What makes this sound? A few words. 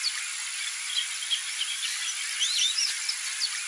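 whistling duck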